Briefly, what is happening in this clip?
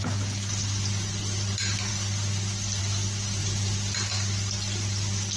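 Chopped onions sizzling in hot oil in a frying pan, a steady hiss broken by a few sharp pops, as the onions are lightly fried.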